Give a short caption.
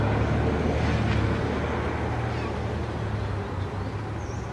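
A motor vehicle passing out of sight.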